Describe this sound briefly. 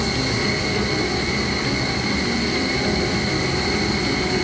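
Steady drone of running chiller plant machinery: a low rumble with a constant high-pitched whine on top, unchanging throughout.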